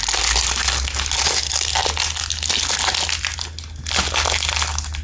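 Clear cellophane wrapper on a trading card crinkling and crackling as fingers pick and pull at it to tear it open; the wrapper resists ripping. The crackling thins out briefly about three and a half seconds in.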